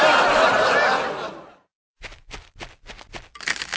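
A crowd of voices laughing, fading out after about a second and a half. After a short silence come a string of sharp light clicks and a brief rasping scrape.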